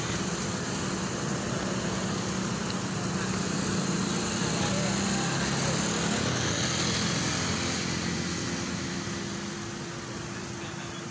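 Heavy diesel engines of road-works machinery, an excavator and a dump truck, running steadily with a low hum, a little louder about halfway through.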